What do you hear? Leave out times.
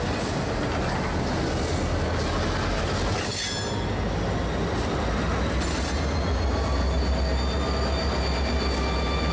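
Diesel freight train running by.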